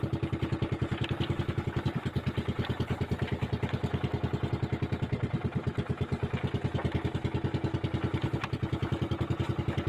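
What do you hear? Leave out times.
Small engine of an outrigger fishing boat running steadily, a fast, even putter.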